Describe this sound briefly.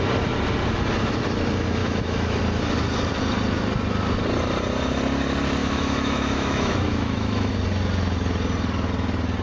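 ATV engine running as the machine is ridden along a road, with the engine pitch rising and falling a couple of times as the throttle changes.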